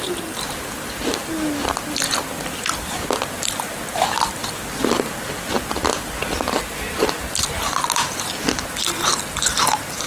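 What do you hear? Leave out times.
Close-up biting and chewing of a broken clay kulhad (terracotta cup).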